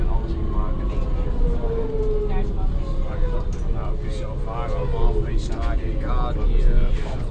Europaplein, Amsterdam, Netherlands - (305) Metro platform + ride
Binaural recording of metro platform + subsequent metro ride. Unfortunately, the exact location is unsure, but start at Europaplein is pretty feasible.
Recorded with Soundman OKM + Sony D100